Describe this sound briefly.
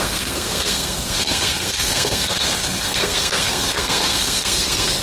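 Rustling of a wet-look faux leather catsuit as the wearer turns and moves in it, with scattered small ticks.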